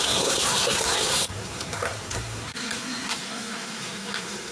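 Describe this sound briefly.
Tap water running while crabs are rinsed by hand.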